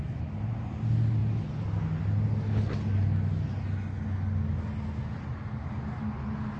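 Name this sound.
engine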